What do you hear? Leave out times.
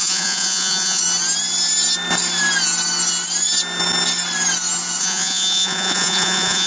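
A power tool working wood.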